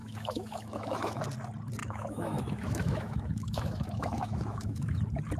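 Water splashing and dripping around a plastic kayak as it is paddled, with irregular small splashes and clicks over a steady low hum.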